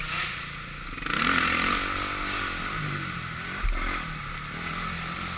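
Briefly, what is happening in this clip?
2005 Honda CRF450R's single-cylinder four-stroke engine revving up and down again and again as the dirt bike is ridden round the track.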